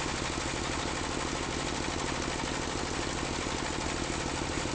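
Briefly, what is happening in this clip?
Engine of a portable bandsaw mill running steadily.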